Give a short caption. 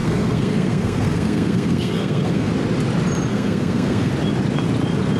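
Steady rumble of a KAI Commuter electric train running past on the rails.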